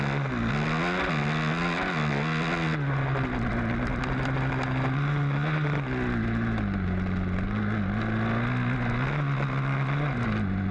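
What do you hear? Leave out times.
Dirt bike engine heard from an onboard camera.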